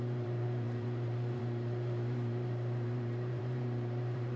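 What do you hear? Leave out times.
Commercial drum coffee roaster running.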